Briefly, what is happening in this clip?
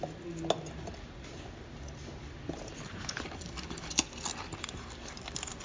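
Garlic cloves rolled inside a silicone tube garlic peeler on a stone countertop: papery garlic skins crackling and rustling, with scattered light clicks and taps.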